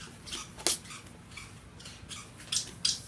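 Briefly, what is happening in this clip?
Light handling noises as items are moved about in a cardboard box: short rustles and clicks of packaging.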